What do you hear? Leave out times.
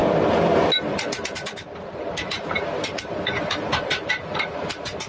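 Blacksmith's hammer striking red-hot iron on an anvil in many quick, irregular blows while forging an axe head and wrapping its eye around a round bar. Some blows leave a short ringing tone.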